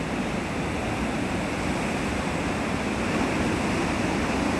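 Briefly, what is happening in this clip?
Heavy ocean surf breaking and washing in, a steady rushing noise of waves without let-up.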